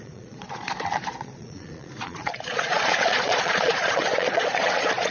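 Water sloshing and splashing as a hand scrubs a plastic toy in a basin of muddy, foamy water. It starts light, with a few clicks of plastic being handled, and gets louder about two and a half seconds in.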